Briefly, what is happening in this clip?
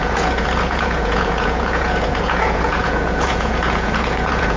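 An air-blown lottery ball machine running: a steady blower sound with a constant high whine, and the plastic balls ticking and clattering against the clear dome.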